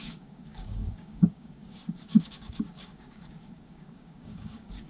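Black felt-tip permanent marker scratching on origami paper as the nose is coloured in, with a few light taps in the middle.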